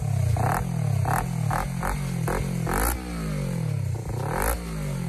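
Kawasaki Ninja 300's parallel-twin engine revved through a big Akrapovic-style slip-on silencer held onto the pipe by hand. It runs as a string of quick throttle blips, then two longer revs that sink back toward idle, showing off the silencer's deep exhaust note.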